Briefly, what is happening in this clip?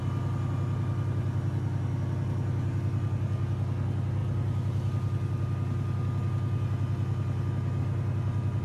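Engine and fish-pump machinery of a salmon tender running steadily during fish pumping: a loud, even low drone with a faint steady whine on top.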